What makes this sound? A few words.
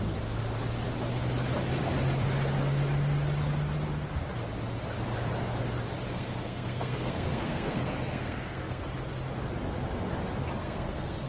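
ocean waves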